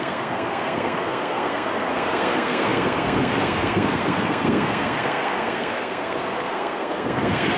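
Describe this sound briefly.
Storm surf breaking on a pebble beach: a continuous rush of waves that swells and eases as each breaker comes in, with wind gusting on the microphone.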